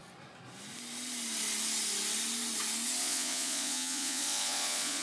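Off-road 4x4's engine revving up about half a second in and then held at high revs, its pitch wavering, under load as the vehicle climbs a steep dirt hill.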